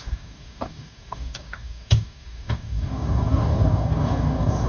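A few faint, scattered clicks in a quiet car cabin, then a low steady hum comes in about three seconds in.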